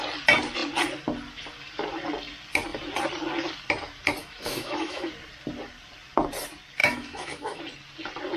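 Spatula scraping and knocking against a metal wok, stirring garlic and ginger sautéing in oil, with irregular clacks over a steady sizzle.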